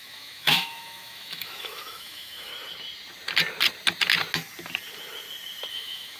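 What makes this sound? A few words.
air rifle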